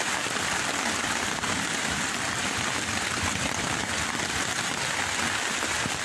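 Steady rain pouring down on the woods, heard from inside a tent through its open vent.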